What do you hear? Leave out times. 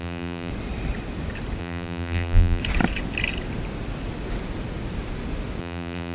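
Hooked chain pickerel thrashing at the surface beside a kayak as it is grabbed by hand: a series of short, irregular water splashes.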